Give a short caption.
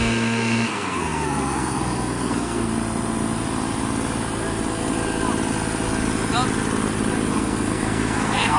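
A motor running steadily with a low droning hum.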